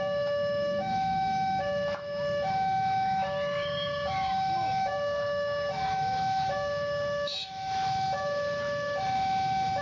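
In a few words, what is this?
level crossing alarm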